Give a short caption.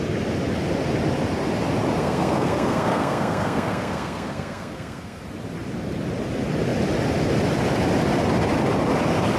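Ocean surf.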